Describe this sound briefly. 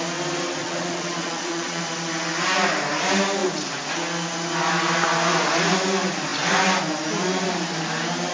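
Quadcopter photo drone in flight, its propellers and motors giving a steady multi-tone buzz.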